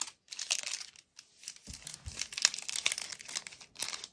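Foil wrapper of a Topps Match Attax trading-card pack crinkling and crackling in the hands as it is worked and torn open, in irregular small crackles, with a couple of soft handling bumps about two seconds in.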